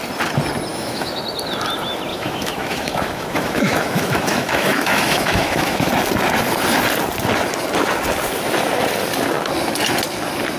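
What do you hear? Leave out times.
Rifle shots on a shooting range.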